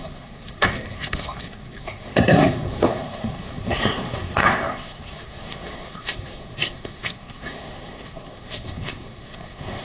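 Gloved hands working wet pumpkin kibbeh dough against a steel mixing bowl and a glass baking dish: scattered soft knocks, scrapes and pats. The louder ones come about two and a half and four and a half seconds in, and fainter taps follow.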